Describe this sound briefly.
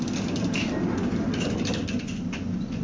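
Tatra T3 tram rolling along the track, heard from inside the car: a steady low rumble from the running gear under a stream of rattling and clicking.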